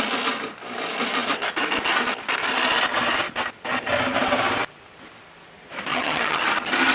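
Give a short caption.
DeWalt jigsaw cutting a round hole in a sheet of ABS plastic.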